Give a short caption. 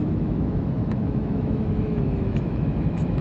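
Car cabin noise while driving through a motorway tunnel: a steady, loud rumble of engine and tyres, with a tone that wavers up and down in pitch.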